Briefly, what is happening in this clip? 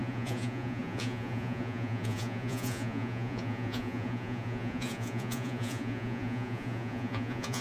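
Plastic Mega Bloks building bricks clicking and clattering as they are picked up and set down on a table: scattered sharp clicks.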